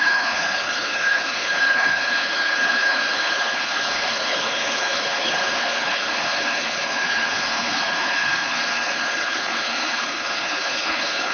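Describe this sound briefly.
Battery-powered mosquito aspirator running, its small fan drawing air with a steady whoosh and a high whine as it sucks mosquitoes off the mesh of a holding tent.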